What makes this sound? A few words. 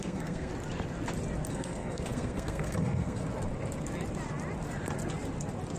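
street ambience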